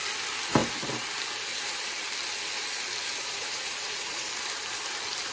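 Beef and vegetables sizzling steadily on a preheated iron sizzle plate, with a single sharp knock just under a second in.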